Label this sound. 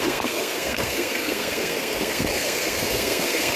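stream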